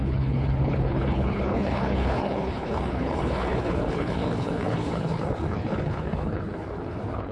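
Helicopter flying overhead: the steady beat of its rotor over engine noise. It comes in suddenly and fades a little near the end.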